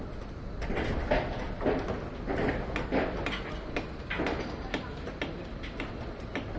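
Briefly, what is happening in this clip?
Construction-site ambience.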